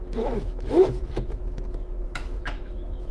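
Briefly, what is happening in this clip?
A cardboard product box being opened and handled.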